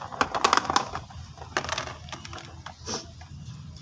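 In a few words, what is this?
knife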